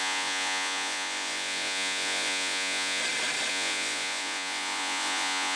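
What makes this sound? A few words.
hair dryer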